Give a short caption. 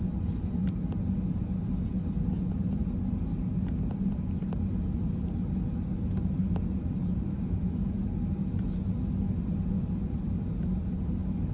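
Steady rumble of airflow and engine noise inside the cabin of an Airbus A380 descending on approach with its flaps extended.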